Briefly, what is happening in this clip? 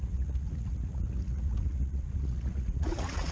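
Wind buffeting the camera microphone on a kayak under way, a steady low rumble, with water splashing along the hull.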